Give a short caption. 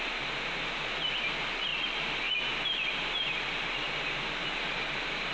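Red-tailed hawk nestlings giving short high begging chirps while being fed, in two quick flurries, over a steady hiss.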